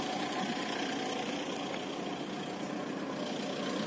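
Engine idling steadily, an even hum with no change in speed.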